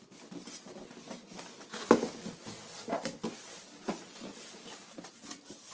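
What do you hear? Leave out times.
Cardboard box being opened and a soft tool bag lifted out by hand: scattered scrapes, taps and rustling.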